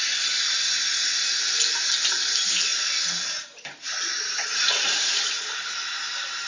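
Bathroom sink tap running, its stream splashing into the basin and over a small kitten held under it. The flow cuts out briefly about four seconds in, then runs again.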